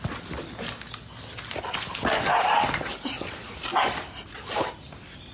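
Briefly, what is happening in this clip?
English bulldog barking: about ten short barks spread unevenly.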